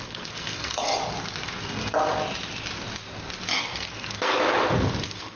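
Steel spoon scraping and tapping as filling is scooped from a steel bowl and spread over a dosa on a hot tawa, over a faint sizzle; the loudest scrape comes about four seconds in.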